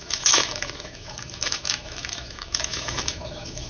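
Clear plastic wrapper crinkling as a packet of mini photo cards is worked out of it: a sharp crinkle about half a second in, then lighter scattered crinkles.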